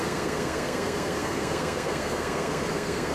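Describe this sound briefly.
Steady engine rumble of a tour bus mixed with city traffic noise.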